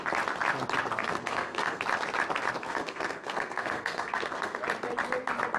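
Applause from a small group of people clapping, a dense patter of hand claps that stops at the end.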